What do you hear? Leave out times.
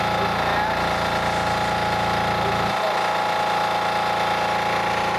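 Small single-cylinder diesel engine of a truck-bed spray rig, 4.7 hp and driving a transfer pump, running steadily with a knocking beat.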